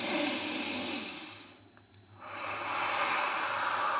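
A woman breathing audibly into the microphone in slow, even breaths. One breath lasts about a second and a half, then after a short pause a longer breath begins about two and a half seconds in.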